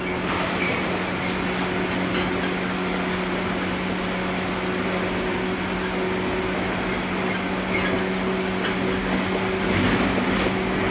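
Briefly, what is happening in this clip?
Interior sound of a 103 series electric commuter train: a steady machinery hum with a fainter higher whine and no clear wheel clatter.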